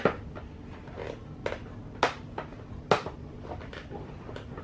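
Scissors snipping through a paper gift bag: a handful of sharp, irregularly spaced snips.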